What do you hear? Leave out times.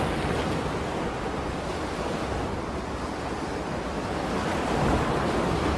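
Soft ocean waves washing onto a beach.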